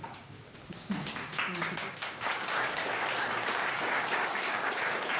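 Audience applauding, building up about one and a half seconds in and continuing as a steady clatter of many hands clapping.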